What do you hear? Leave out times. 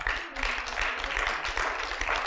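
Congregation applauding.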